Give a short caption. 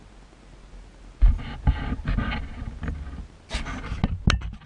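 Hands handling the action camera and its mount: rubbing and knocking on the housing right at the microphone.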